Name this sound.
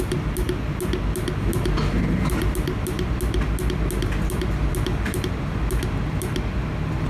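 push button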